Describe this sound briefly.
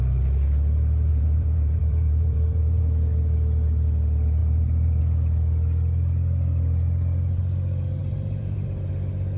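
Engine of a 1944 Willys jeep, a four-cylinder flathead, running under load as it crawls a rutted dirt trail, heard from on board as a loud, steady low drone.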